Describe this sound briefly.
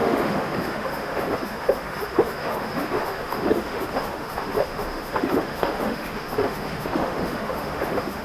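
Outdoor ambience: insects chirping steadily, with scattered crackling clicks.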